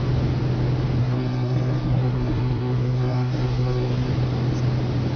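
Steady low hum with an even hiss of background noise, unchanging throughout; no singing.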